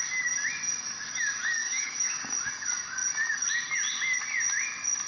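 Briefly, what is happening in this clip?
Nature ambience: a continuous high-pitched insect trill, like a cricket.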